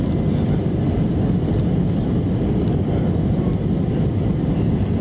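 Steady low rumble of airliner cabin noise heard from a window seat of an easyJet Airbus A320-family jet on approach: jet engines and airflow over the fuselage.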